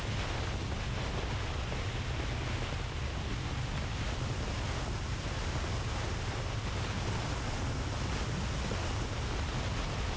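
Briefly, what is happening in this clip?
Alfa Romeo Spider driving down a mountain road: steady wind buffeting the microphone over road noise, with the engine's low note coming through and rising in pitch a couple of times as the car picks up speed.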